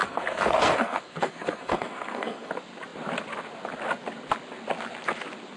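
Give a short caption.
Plastic wrapping crinkling and tearing as a box of trading card packs is unwrapped.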